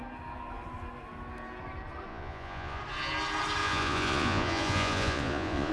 Silverstone Circuit, Towcester, UK - british motorcycle grand prix 2022 ... moto two ...
british motorcycle grand prix 2022 ... moto two free practice two ... inside maggotts ... dpa 4060s clipped to bag to zoom h5 ...